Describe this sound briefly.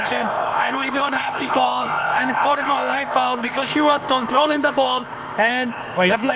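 Speech: referees talking among themselves during a video replay foul review, heard through the referees' microphone feed.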